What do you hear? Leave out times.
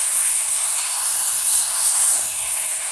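Grasshoppers deep-frying in hot oil in a wok: a steady sizzle that swells and fades, as they are left to fry until they colour.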